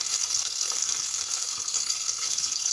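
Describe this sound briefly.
Popcorn kernels sizzling in hot ghee inside a covered metal pan on a gas flame.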